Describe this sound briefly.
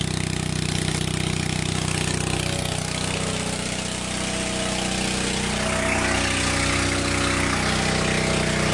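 Old flathead Honda 2.2 hp single-cylinder engine running steadily at about 3600 RPM, belt-driving a 24-volt alternator at light load.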